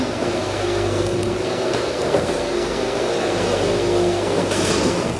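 Elevator car travelling: the hoist motor's steady hum with a held whine that comes in about half a second in and fades out later, then the sound drops away near the end as the car stops.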